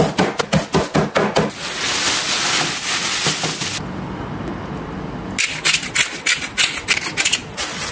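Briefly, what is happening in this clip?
Kitchen knife chopping on a cutting board during food preparation.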